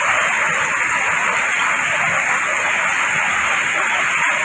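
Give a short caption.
Heavy rain pouring down steadily, a dense even hiss of water falling on leaves and the ground.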